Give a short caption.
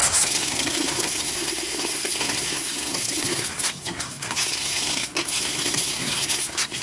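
A hand sanding block with sandpaper rubbing back and forth over cured Bondo polyester body filler on a wood repair, sanding it flush.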